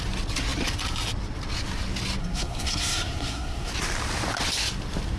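Rustling and scraping as trash bags and debris are shifted about in a dumpster, with one sharp knock about four and a half seconds in.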